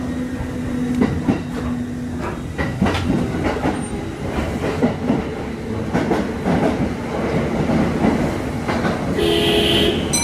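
Kintetsu Osaka Line commuter electric train running into a station, heard from the front of the train. The wheels clack over rail joints and points throughout. A steady low hum drops out in the first couple of seconds, and a short burst of steady tones comes near the end.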